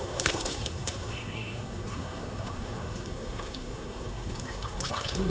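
Spiced biryani stock with potatoes boiling hard in a large pot, bubbling steadily, with a few sharp clicks about half a second in.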